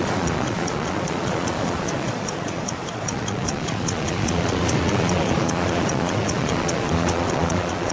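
Surf washing up the beach, swelling and easing, with a fast, even ticking of about five ticks a second.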